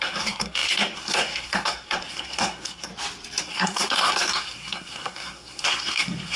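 Hand wrench clinking and clanking against metal engine fittings as the coolant lines are worked loose from an engine: irregular sharp metallic clicks throughout.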